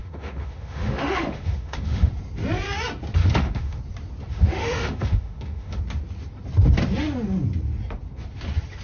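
Rip cords being pulled through the jacket of a loose tube fiber optic cable, squealing four times about two seconds apart, each squeal rising and then falling in pitch. Dull knocks come from the cable being handled on the bench.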